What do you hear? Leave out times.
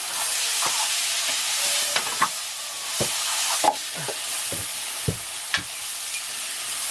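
Chicken frying in a wok over a wood fire, a steady sizzle, with a metal ladle knocking and scraping in the pan as it is stirred.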